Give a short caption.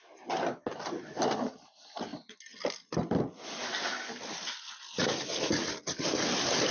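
Plastic snap-together circuit parts clicking and clattering as a hand rummages through a box of them.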